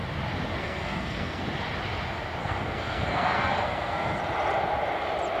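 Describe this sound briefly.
Jet engines of an Airbus A320 airliner on its landing roll.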